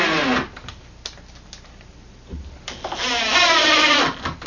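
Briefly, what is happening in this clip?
Makita 18V cordless drill driving screws into a steel concealed hinge on a birch ply door in several short bursts. Next comes a string of small clicks from a hand screwdriver.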